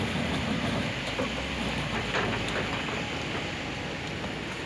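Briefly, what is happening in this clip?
Kobelco SK200-10 excavator's diesel engine running continuously, its low note swelling and easing several times as the machine works.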